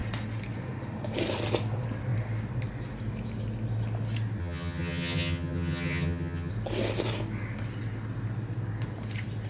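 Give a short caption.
Hand-eating sounds: fingers mixing wet rice and dal on a steel plate, squishing and scraping against the metal, with several short louder scrapes spread through, over a steady low hum.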